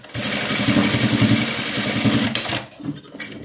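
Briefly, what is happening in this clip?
Industrial lockstitch sewing machine stitching a short tacking seam through cotton fabric.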